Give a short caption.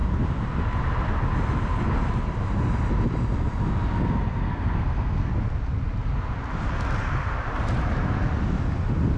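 Heavy wind buffeting the microphone of a CSC City Slicker 3.2 kW electric motorbike riding at road speed, with a faint thin whine and a few swells of road noise beneath it.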